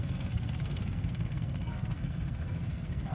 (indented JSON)
{
  "title": "Oxford Rd, Reading, UK - Vintage and Classic motorbikes at Woodcote Steam Rally",
  "date": "2019-07-14 16:51:00",
  "description": "Recorded at the Woodcote Steam Rally, lovely event where steam traction engines, steamrollers and a myriad of similar restored vehicles are on show, and have their turn at parading around the show ground. This recording is of the motorcycles doing their round, with a commentary to fit. Sony M10 with built-in mics.",
  "latitude": "51.54",
  "longitude": "-1.07",
  "altitude": "158",
  "timezone": "Europe/London"
}